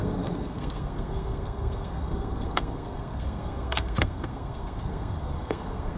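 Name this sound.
food packaging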